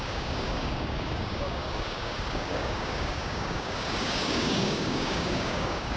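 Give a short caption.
Rushing whitewater of the Ganges rapids, with wind buffeting the microphone.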